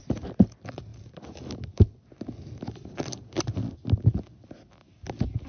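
Irregular knocks, bumps and rubbing from the recording device being handled and moved close to its microphone.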